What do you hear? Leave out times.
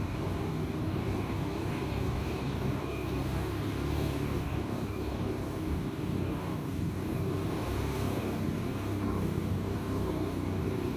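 Small motorcycle engine running steadily as the bike is ridden along a rough dirt trail, its pitch drifting a little with the throttle.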